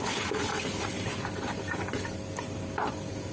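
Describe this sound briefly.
Meat, onions and beans sizzling as they fry in a pressure cooker pot while a wooden spatula stirs them, with occasional sharp knocks of the spatula against the pot.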